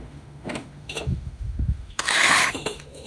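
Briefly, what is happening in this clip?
Steel bricklaying trowel scraping mortar along a course of blue engineering bricks, in a run of short, irregular scrapes and taps of the blade on the brick.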